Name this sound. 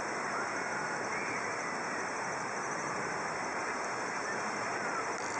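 ambient noise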